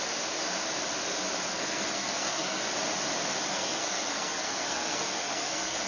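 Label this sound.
hiss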